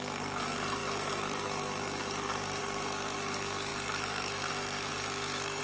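Magimix Nespresso capsule coffee machine's pump buzzing steadily as it forces water through the capsule, brewing an espresso shot.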